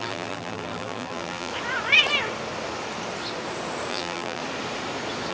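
A tabby cat gives one short, wavering yowl about one and a half seconds in, a defensive cry as one cat is set upon by another, over a steady background hiss.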